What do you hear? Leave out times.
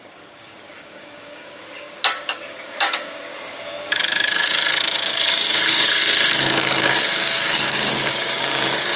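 A turning tool cutting spinning Golden Cypress on a wood lathe.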